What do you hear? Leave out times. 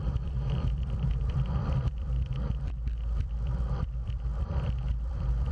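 Wind buffeting the microphone of an action camera on a road bicycle riding at race speed in a bunch, a loud steady low rumble, with the hiss of tyres on asphalt underneath.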